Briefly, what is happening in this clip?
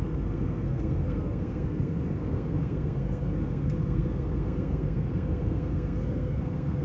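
Steady low drone of a jet airliner's turbofan engines and rushing airflow, heard from inside the passenger cabin. A single faint click comes late on.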